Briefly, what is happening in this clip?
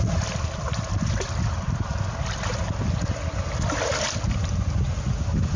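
Hands sloshing and splashing through shallow muddy water while groping for fish.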